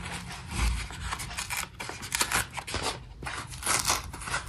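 Stiff kraft-paper mailer envelope being torn open by hand: a run of short, scratchy rips and crinkles of the paper, with a sharper tear near the end.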